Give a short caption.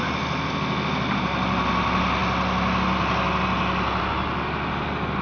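John Deere tractor engine running steadily as the tractor pulls a loaded flatbed hay trailer past at a slow pace.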